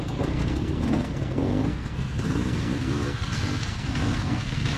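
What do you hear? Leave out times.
Dirt bike engines revving up and down as the bikes ride the enduro track.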